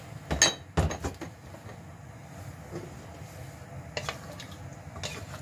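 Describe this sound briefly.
Wooden spatula stirring beef stew in a nonstick pot, knocking and scraping against the pot in scattered clicks and knocks.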